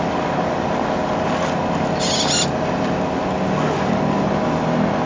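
Electric motor and Axial geared transmission of a scale RC crawler whining steadily as it climbs a dirt slope, the pitch shifting a little past the halfway point. A brief hiss about two seconds in.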